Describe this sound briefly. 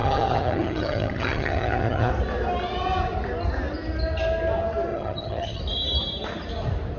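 Players' voices calling and chattering in a school gymnasium, with volleyballs thudding on the court floor.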